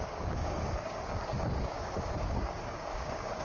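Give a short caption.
Wind buffeting the microphone held outside a slowly moving car, over a steady hiss of tyres rolling on a gravel driveway.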